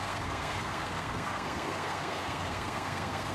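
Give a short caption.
Heavy diesel engine of construction machinery running steadily under a loud, hissing mechanical din.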